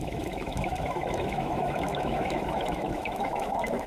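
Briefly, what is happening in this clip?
Scuba diver breathing through a regulator underwater.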